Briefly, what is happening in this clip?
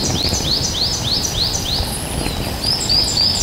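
Small songbirds singing in woodland: high, rapid trills of quick chirps, one phrase after another with short gaps between.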